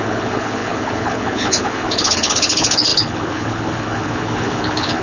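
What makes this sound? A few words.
lovebird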